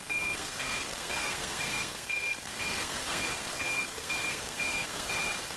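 NOAA weather satellite APT signal received and demodulated by a software-defined radio: a faint high tone pulsing about twice a second over radio hiss, the 'tick-tock' of the satellite sending two image lines a second.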